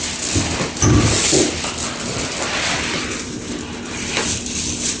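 A short animal cry about a second in, the loudest sound here, with quieter scuffling after it.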